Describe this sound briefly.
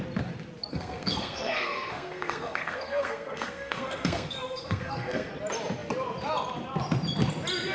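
Basketball game sounds in a large sports hall: a basketball bouncing on the wooden floor among players' and spectators' indistinct shouts and calls, echoing in the hall.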